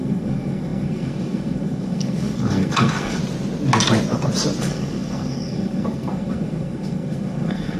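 Plastic model-kit floor panel being handled and turned over: two light knocks about two and a half and three and a half seconds in, with faint rustling around them, over quiet room tone.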